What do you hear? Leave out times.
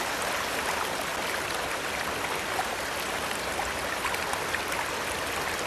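Running water flowing steadily, like a stream, with an even rushing sound and small brief splashes throughout.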